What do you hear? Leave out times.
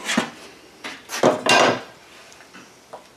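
Metal parts clattering and knocking on a wooden workbench as heated chainsaw crankcase halves and their bearings are handled.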